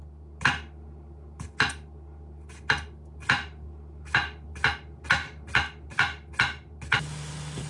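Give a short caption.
Soft sounds of eating ramyeon with chopsticks from a ceramic bowl.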